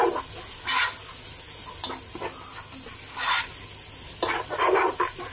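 A spatula scraping and stirring a thick spice masala in a non-stick pot, the paste sizzling in oil as it is fried. Several separate scraping strokes come at irregular intervals over a fainter sizzle.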